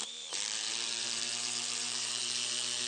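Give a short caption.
Cordless driver driving lag screws through a metal solar mounting attachment and the shingles into the roof.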